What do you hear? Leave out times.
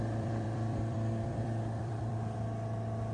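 Original MerCruiser 3.0 four-cylinder sterndrive engine of a 1983 Grady White 228 Seafarer running steadily while the boat is under way, a constant low drone; the engine runs smoothly.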